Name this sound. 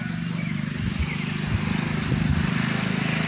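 vehicle engine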